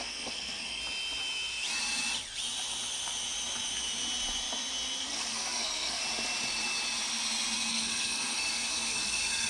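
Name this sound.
power tools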